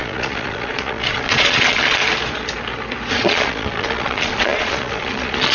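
Plastic bag crinkling and rustling in uneven bursts as shredded cheese is shaken out of it, with a few sharper crackles.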